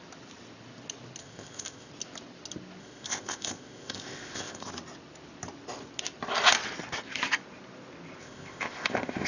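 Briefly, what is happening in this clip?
Small plastic parts of a Bandai G-Frame figure clicking and scraping as they are handled and pressed together, in scattered light clicks.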